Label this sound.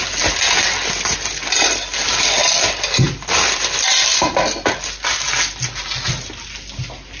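handling noise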